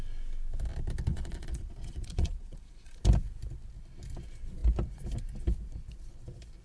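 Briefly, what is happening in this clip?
Clicks, knocks and light rattles of an action camera and its plastic and metal mount parts being handled, clipped onto a magnetic quick-release mount and turned on a windscreen suction-cup mount.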